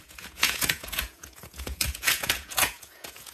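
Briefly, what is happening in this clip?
Foil trading-card packets and clear plastic wrapping crinkling as they are handled, a quick irregular run of sharp crackles.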